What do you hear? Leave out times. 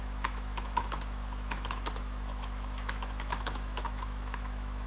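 Typing on a computer keyboard.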